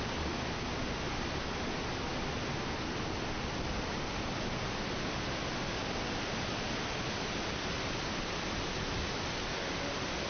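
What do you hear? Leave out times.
A cruise ship's wake churning astern: a steady, loud rush of foaming, tumbling water.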